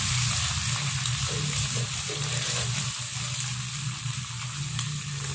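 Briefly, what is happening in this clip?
Egg scrambling in hot oil in a nonstick wok: a steady sizzle with the scattered scrapes and taps of a plastic spatula stirring it.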